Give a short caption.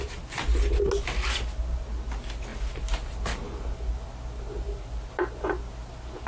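Handling noises at a turntable: a few light clicks, knocks and rustles as a vinyl record and a record weight are set onto the platter, over a low steady hum.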